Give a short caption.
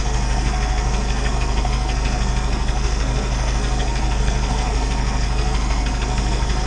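Isuzu turbo diesel engine idling steadily, with the freshly rebuilt JATCO JR403E automatic transmission selected in drive.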